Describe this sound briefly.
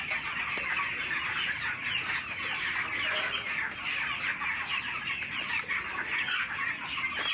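A flock of young broiler chickens peeping and chirping without a break.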